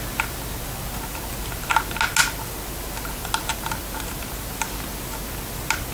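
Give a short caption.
Sparse light clicks and knocks of things being handled on a workbench, about a dozen spread irregularly, a few with a short metallic ring, over a faint steady low hum.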